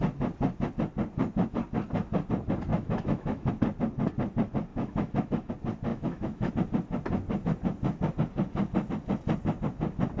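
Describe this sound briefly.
Ex-GWR 0-6-2T steam locomotive No. 5637 pulling away under load, heard from the coach behind it.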